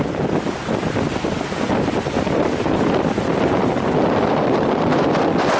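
Wind buffeting the microphone: a dense, steady rushing noise that grows a little stronger in the last couple of seconds.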